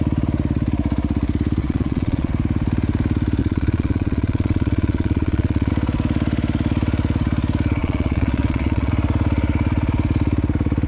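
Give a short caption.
Honda CRF250RX dirt bike's 250 cc single-cylinder four-stroke engine, revving up and down as the bike slows.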